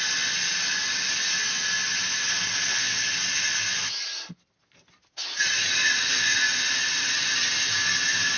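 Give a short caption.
Battery-powered angle grinder cutting into the steel shell of a refrigerator compressor, running with a steady whine.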